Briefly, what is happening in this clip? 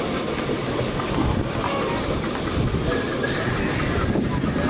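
Ride-on miniature live-steam train rolling round a curve of track, its wheels running steadily over the rails.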